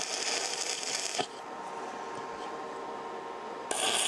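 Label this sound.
welding arc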